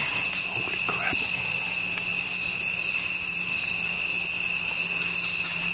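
Insect chorus, crickets and the like, singing steadily and high-pitched, with one high pulsing call repeating about once a second.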